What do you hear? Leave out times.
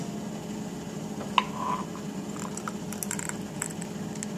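Scattered clinks and scrapes of a ladle against a glass jelly jar and glass plate as hot jelly is ladled in, over a steady low hum.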